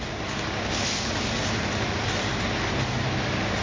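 Steady engine drone and road noise inside the cab of an old truck while it is driving.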